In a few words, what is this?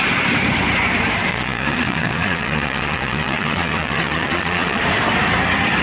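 tractor engine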